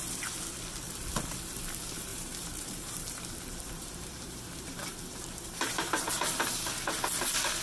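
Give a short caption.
Eggs frying on a hot Blackstone flat-top griddle: a steady sizzle that swells several times as fresh eggs are cracked onto the plate, with a few sharp taps of shells being cracked.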